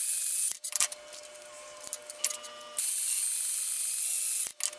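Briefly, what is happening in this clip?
Cordless Ryobi band saw cutting through flat steel bar.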